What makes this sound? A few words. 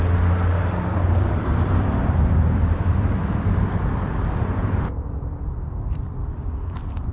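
footsteps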